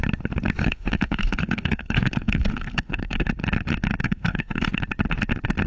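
Fast, irregular thuds and rustling from a border terrier running with a camera strapped to its back, the mount jolting with each stride.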